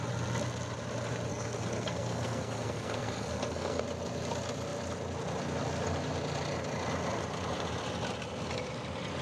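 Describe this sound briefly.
A John Deere tractor runs a PTO-driven flail mulcher that shreds piles of olive pruning branches: a steady engine drone under the dense crunching of wood being chopped.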